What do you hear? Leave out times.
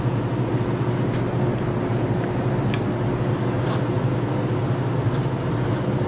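Steady low hum, with occasional short clicks and light knocks as plastic soda bottles are set onto store shelves.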